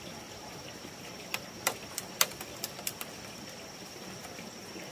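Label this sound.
bamboo lashing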